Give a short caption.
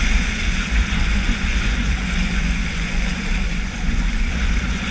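Water rushing and hissing along the hull of a sailboat moving under sail, over a steady low rumble of wind on the microphone.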